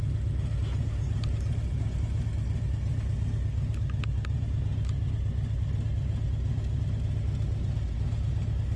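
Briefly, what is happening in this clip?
2010 Harley-Davidson Electra Glide Ultra Classic's V-twin engine running steadily while riding.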